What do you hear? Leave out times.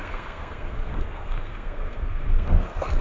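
Wind buffeting the microphone in gusts, a heavy rumble over the wash of choppy lake water.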